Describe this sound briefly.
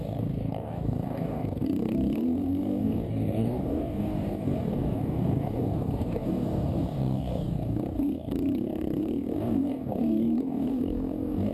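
Motocross bike engine revving hard, its pitch rising and falling again and again as the rider accelerates, shifts and backs off around a dirt track, heard from a helmet-mounted camera.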